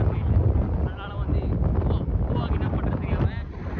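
Wind buffeting the microphone while riding on a moving motorbike, a heavy, constant low rumble, with bits of talking over it.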